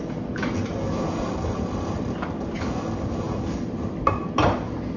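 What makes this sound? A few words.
trailer hitch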